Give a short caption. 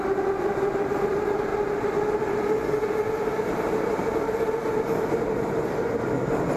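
Moscow metro train pulling away into the tunnel: its traction motors whine in a slowly rising pitch over the rumble and clatter of the wheels.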